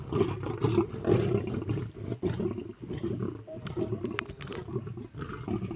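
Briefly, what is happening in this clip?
Lions making low, rough calls over raw meat at feeding time, swelling and fading in loudness without pause.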